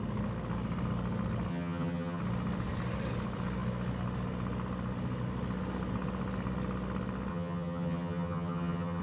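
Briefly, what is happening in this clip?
A jeepney's Mitsubishi 4D30 four-cylinder diesel engine running steadily, with an even, low engine note that barely changes in pitch.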